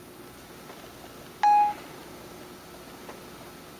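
iPhone dictation tone: one short, steady beep about one and a half seconds in, as the phone stops listening and sends the dictation off, over a faint room background.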